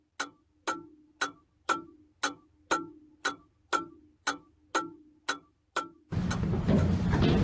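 Clock ticking steadily, about two ticks a second, thirteen ticks in all, stopping about six seconds in.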